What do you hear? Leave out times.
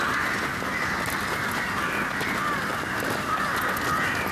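A chorus of birds calling continuously and harshly, with a couple of sharp thuds of a football being kicked.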